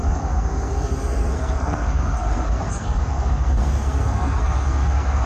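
Steady outdoor insect chorus of crickets and similar insects over a constant low rumble, with no single sound standing out.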